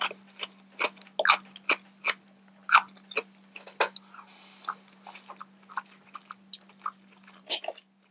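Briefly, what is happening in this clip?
Close-miked chewing of salad and fish, with irregular wet mouth clicks and crunches.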